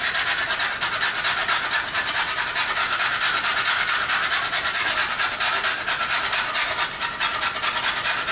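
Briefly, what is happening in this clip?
Frozen ginger root being grated on a small metal hand grater.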